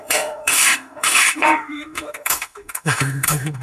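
Metal spatula scraping and clanking against a metal wok as fried rice with egg is stirred, in uneven strokes with a few sharp clanks. There is no sizzle: the stove is not yet lit.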